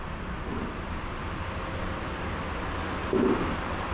Machelen, Belgium - Vilvoorde viaduct
Below the Vilvoorde viaduct. Sound of the traffic. It's not the most beautiful place of brussels, its quite aggressive and hideous.